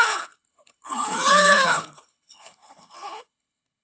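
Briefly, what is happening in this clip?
Newborn baby crying.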